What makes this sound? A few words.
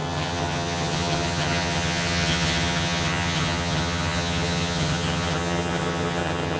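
freight train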